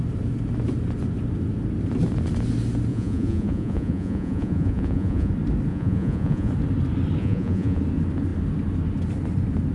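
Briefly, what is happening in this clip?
Steady engine and tyre rumble of a moving car, heard from inside its cabin.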